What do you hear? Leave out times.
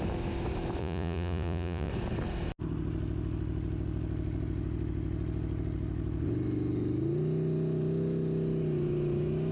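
Aprilia Tuono V4 1100 RR's V4 engine under way, heard from onboard over wind noise.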